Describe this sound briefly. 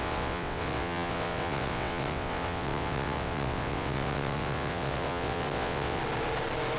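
Acura NSX's V6 engine heard from inside the cabin under hard driving on track, its pitch repeatedly climbing and falling as it accelerates and shifts gears, over heavy wind and road noise.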